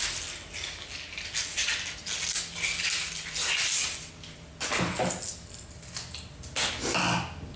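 Rustling and crinkling of cut tulip stems and foliage being handled, with two sharp clicks about five and seven seconds in.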